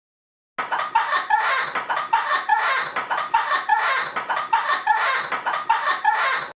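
A person's high-pitched laugh, a long run of evenly spaced bursts at about two and a half a second, starting about half a second in and cutting off abruptly near the end.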